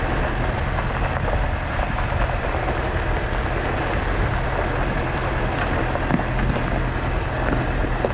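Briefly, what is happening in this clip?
Pickup truck driving along a gravel track: a steady low rumble with a continuous crackle of tyres on loose gravel.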